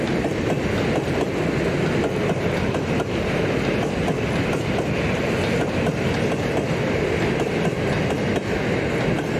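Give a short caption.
A long train of empty cement hopper wagons rolling past close by, wheels clattering over the rail joints.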